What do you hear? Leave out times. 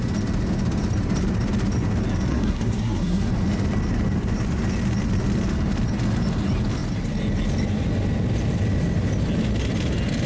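Airbus A330-200 engine and airflow noise heard inside the passenger cabin: a loud, steady low rumble with a faint steady high tone over it.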